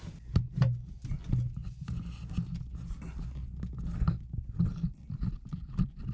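Irregular clicks and knocks of a flathead screwdriver and hand tools on metal engine fittings, working a connection loose, over a low, muffled rumble of handling noise.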